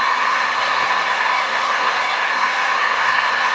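Electric heat gun running steadily, blowing hot air at point-blank range onto vinyl wrap film: an even rush of air with a faint hum.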